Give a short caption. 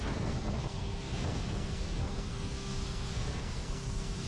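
A fishing boat running fast across open water: a steady engine drone under loud wind buffeting the microphone, with the hull splashing through the chop.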